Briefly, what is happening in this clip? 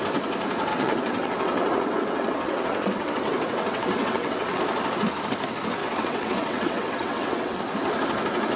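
Ride-on live steam miniature locomotive and its riding cars running along the track, a steady rapid mechanical clatter.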